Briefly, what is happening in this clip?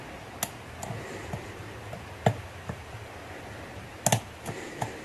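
Single pin picking in the pin-tumbler core of a Master Lock 410 lockout padlock, a hook pick probing the pins under tension. Faint, irregular clicks.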